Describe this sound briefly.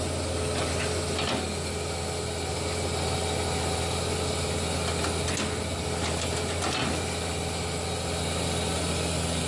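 Hitachi hydraulic excavator's diesel engine running steadily.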